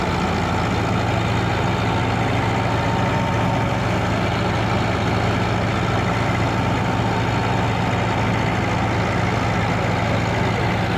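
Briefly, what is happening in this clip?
Massey Ferguson 265 tractor's three-cylinder diesel engine running steadily under the load of driving a wheat thresher, with the thresher's drum running alongside.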